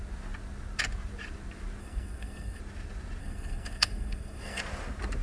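Scattered light clicks and taps as car heater control unit housings are handled, with a short rustle near the end, over a steady low hum.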